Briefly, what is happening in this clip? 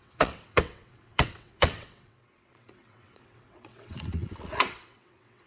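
Plastic battery-cable connectors of an EcoFlow Delta Pro Ultra being unplugged and handled against the battery cases: a string of sharp, irregularly spaced clicks and knocks.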